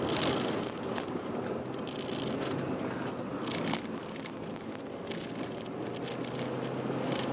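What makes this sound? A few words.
car engine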